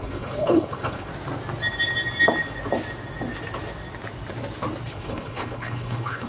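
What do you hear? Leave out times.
Wooden spatula stirring and scraping thick wheat halwa around a brass kadai: faint, irregular scrapes, squelches and light knocks of wood on metal. The halwa is cooked to the stage where the ghee separates.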